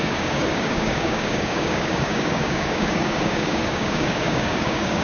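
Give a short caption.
Steady rush of a mountain stream tumbling over rocks in small cascades.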